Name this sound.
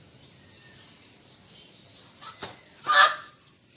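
shout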